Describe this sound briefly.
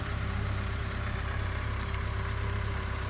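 JCB 3CX backhoe loader's diesel engine running steadily under load while the backhoe arm drags soil. A few sharp knocks sound over it.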